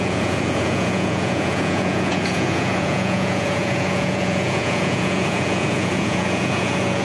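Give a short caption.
Truck-mounted borewell drilling rig running steadily while drilling, an engine drone under a steady high whine.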